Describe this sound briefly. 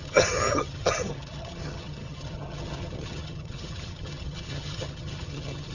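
Steady low rumble of a car cabin driving through heavy rain and standing water.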